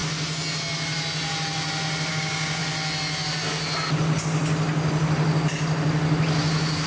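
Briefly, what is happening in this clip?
Handheld angle grinder with a cut-off disc running steadily and cutting through a metal tube: a steady motor hum under a harsh cutting hiss.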